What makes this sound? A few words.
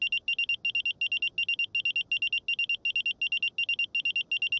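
drone buzzer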